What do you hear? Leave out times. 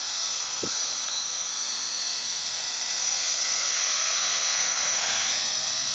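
High-pitched whine of a small radio-controlled model aircraft's electric motor as it flies around.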